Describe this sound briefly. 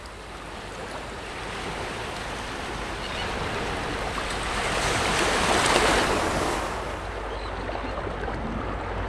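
Nature soundscape.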